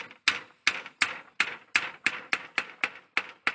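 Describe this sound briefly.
Hand saw cutting wooden slats in quick, even back-and-forth strokes. It comes in three runs.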